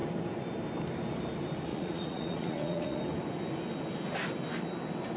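A Toronto streetcar, a Bombardier Flexity Outlook, heard from inside as it runs along its track: a steady rumble of wheels and running gear with a thin, high whine held over it and a brief clatter about four seconds in.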